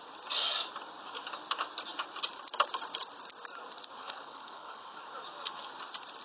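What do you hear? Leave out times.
Finches pecking among and cracking sunflower seeds on a feeder tray: a busy, irregular run of sharp clicks and rattling of seed husks.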